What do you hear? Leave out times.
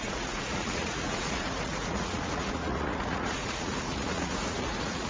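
Loud, steady wind buffeting the microphone while riding along a road, with a low steady hum underneath.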